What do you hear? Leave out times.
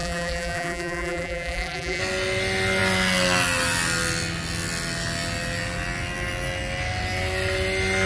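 PA65 two-stroke glow engine on a control-line Tempest 2 stunt model running steadily in flight.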